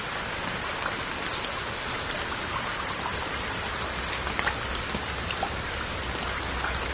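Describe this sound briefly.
Steady rain falling on earthenware onggi jars and their lids: an even hiss of rain with many separate drops ticking on the pottery.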